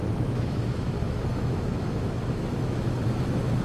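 Yamaha GTS 1000's inline-four engine running at a steady part throttle, just under 4,000 rpm, on the move, with a steady rush of wind and road noise over the helmet-mounted microphone.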